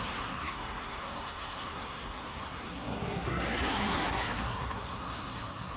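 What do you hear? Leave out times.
Cars driving past on a wet road, tyres hissing on the wet tarmac. Three passes swell and fade.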